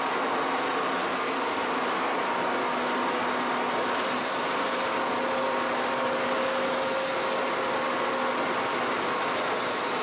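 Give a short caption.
An automatic egg-breaking machine clattering with rapid irregular clicks.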